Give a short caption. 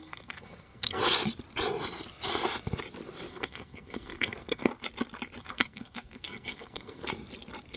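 Close-miked chewing of pasta with vegan sausage in sauce: irregular wet smacks and mouth clicks.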